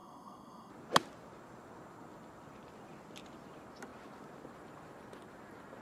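A golfer's club striking the ball on a fairway approach shot: one sharp crack a little over half a second in, followed by faint outdoor air.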